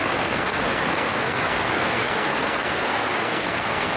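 Steady hiss of heavy rain and muddy floodwater rushing down a dirt street, the water of an overflowing ravine.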